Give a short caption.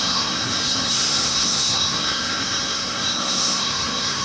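Two-spindle CNC drilling and tapping machine running, its spindle motors giving a steady whine with several steady tones.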